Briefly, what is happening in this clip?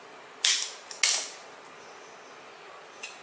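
Thin aluminium strips cut from a beer can being bent and handled by hand: scattered small clicks and crinkles of the metal.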